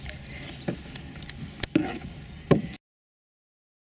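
Several short, sharp clicks and knocks over a faint outdoor background, then the sound cuts off to silence about three seconds in.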